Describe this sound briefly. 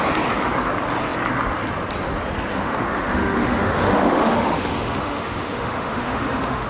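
Road traffic heard from a bicycle moving through city streets, with a steady rush of wind noise on an action camera's microphone.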